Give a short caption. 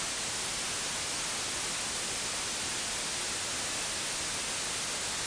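Loud, steady static hiss, even and unchanging throughout, with no engine or drilling sound standing out from it.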